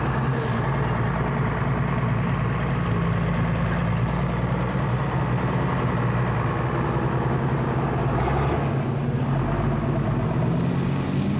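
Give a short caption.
Pickup truck's engine under full load pulling a weight-transfer sled.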